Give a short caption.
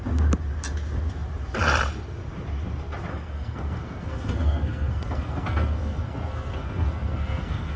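Tobu 50000 series electric train running at speed, heard from inside the driver's cab.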